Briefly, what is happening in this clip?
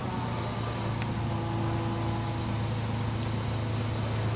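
Steady low mechanical hum of running machinery, unchanging throughout.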